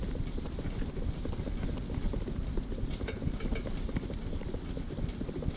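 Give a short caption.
Shetland pony pulling a cart along a tarmac road: a steady low rumble of the cart's wheels and the pony's hooves, with wind buffeting the microphone.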